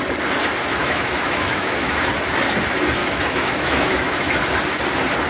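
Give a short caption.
Steady rain falling on standing water and wet stone: an even hiss with many scattered sharp drip ticks.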